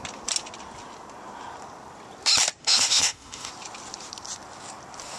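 Airsoft rifle firing three quick, sharp shots within under a second, about two seconds in, with a few faint ticks of shots before them.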